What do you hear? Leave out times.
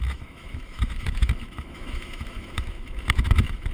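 Downhill mountain bike ridden fast down a dirt and leaf-covered forest trail: tyres on the ground, with frequent rattles and knocks from the bike over bumps. Wind buffets the microphone in gusty low rumbles.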